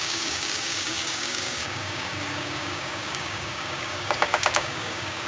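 Food sizzling in a frying pan as cream is poured over sautéed onions, tomatoes and mushrooms; the high hiss drops off about one and a half seconds in. Near the end come a quick run of light clicks and then another short cluster: wooden spoon and spatula knocking against the pan.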